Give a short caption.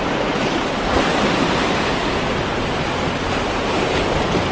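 Sea surf washing and breaking against granite shore rocks, a steady rushing that swells and ebbs, with wind buffeting the microphone.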